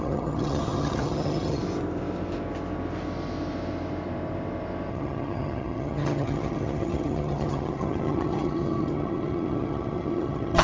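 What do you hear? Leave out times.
Frozen-food vending machine at work.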